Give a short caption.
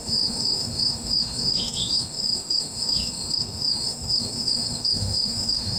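Insects chirping in a steady chorus.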